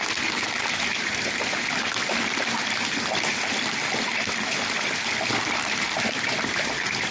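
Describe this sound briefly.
Water trickling steadily into a garden pond, with scattered crinkles and clicks from plastic fish bags being handled at the water's edge.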